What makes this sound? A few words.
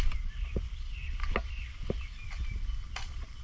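footsteps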